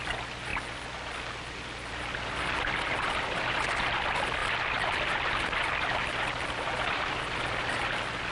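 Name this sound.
river water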